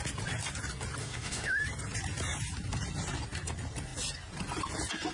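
Golden snub-nosed monkeys with a brief high squeak about one and a half seconds in, over a low background rumble and scattered clicks, with several sharper clicks near the end.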